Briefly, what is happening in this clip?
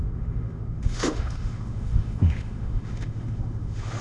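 Low, steady hum of a passing motorboat's engine, with a few short, sharp sounds over it.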